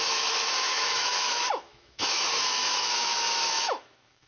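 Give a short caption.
Narrow belt file sander grinding on the steel door skin to erode away a spot weld.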